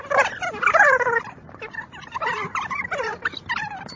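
A person making high-pitched, wordless squealing noises: one long falling squeal, then shorter broken ones.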